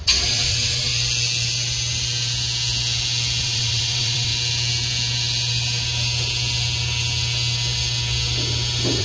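An electric motor switches on abruptly and runs at a steady hum with a hiss above it.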